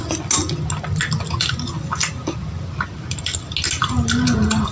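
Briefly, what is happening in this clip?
Close-miked hand-eating sounds: chewing, and fingers mixing rice and vegetable curries on a stainless-steel plate, with many sharp clicks against the metal.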